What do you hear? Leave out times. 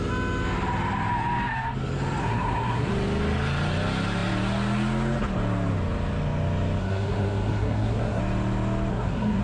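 Turbocharged 5.4-litre V8 of a Ford F-150 at full throttle from a standstill, heard from inside the cab, its pitch climbing and dropping back at each upshift.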